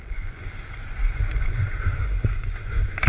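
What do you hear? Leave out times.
Skis hissing and scraping over groomed snow, with wind rumbling on the action camera's microphone.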